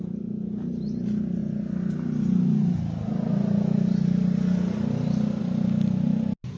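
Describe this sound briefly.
A short loud call that swoops down in pitch.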